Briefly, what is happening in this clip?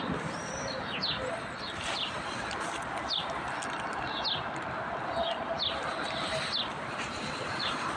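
Small birds chirping faintly.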